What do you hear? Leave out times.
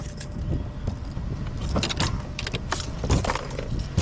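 Irregular clicking and rattling of gear on a plastic fishing kayak, over a low rumble of wind on the microphone.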